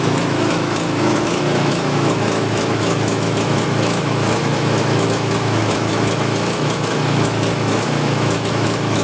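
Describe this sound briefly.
Homemade band sawmill powered by a V-twin motorcycle engine, running steadily under load as the blade cuts lengthwise through a large log.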